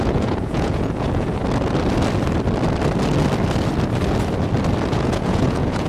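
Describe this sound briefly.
Passenger train coaches running at speed, a steady rumble of wheels on the rails mixed with heavy wind buffeting the microphone at the open coach door.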